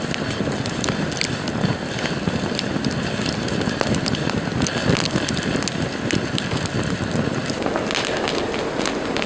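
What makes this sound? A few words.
campfire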